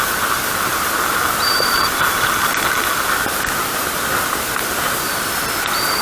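Spincast reel being wound in as a small fish is lifted on the line: a few scattered clicks over a steady hiss, with two brief high-pitched tones, about one and a half seconds in and near the end.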